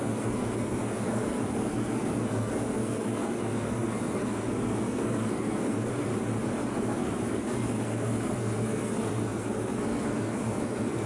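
Steady, loud machine drone: a low motor hum under a wide hiss, unchanging even as spray painting starts and stops.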